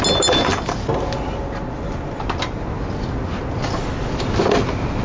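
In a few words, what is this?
bolt hardware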